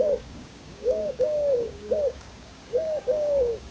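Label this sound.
dove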